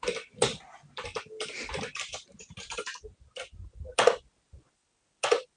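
Computer keyboard typing: irregular quick keystrokes in runs, with a short pause about four and a half seconds in.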